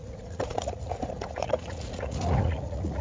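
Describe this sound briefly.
Half a lime rubbed hard against the tarnished parts of an old brass burner to clean them, giving faint scrubbing and handling noise with small clicks and knocks of metal.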